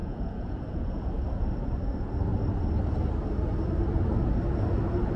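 Low rumble of a passing vehicle that slowly grows louder, with a steady thin high-pitched tone running over it.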